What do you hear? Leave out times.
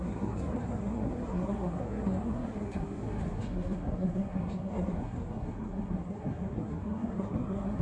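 Steady running noise heard from inside a moving CTA Yellow Line rapid-transit car at speed.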